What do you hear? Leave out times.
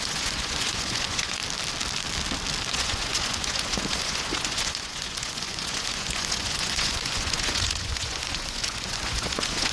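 Log campfire burning, crackling with many small pops over a steady hiss.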